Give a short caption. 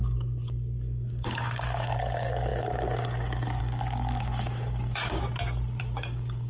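Root beer poured from a can into a glass, splashing and fizzing as it foams up.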